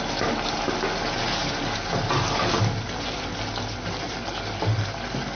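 Wooden spoon scraping sliced carrots off a plastic chopping board into a pot of thick tomato stew, then stirring the wet, chunky stew, with a few light knocks early on.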